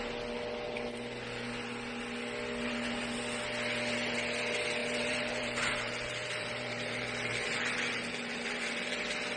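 Electric garage door opener running, raising a sectional garage door: a steady motor hum that starts suddenly, with a single knock about nine and a half seconds in.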